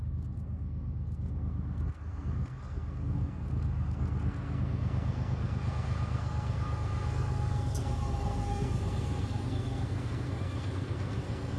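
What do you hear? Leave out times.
A group of BNSF diesel-electric freight locomotives passing close under power, their engines running loud and deep with a higher steady whine over them.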